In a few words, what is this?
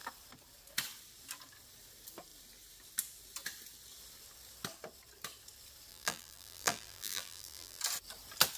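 bamboo work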